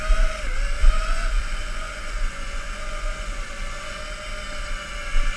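Tricopter with SunnySky R2205 2300KV brushless motors and propellers hovering on a 4-cell battery: a steady motor-and-propeller whine whose pitch dips briefly under a second in.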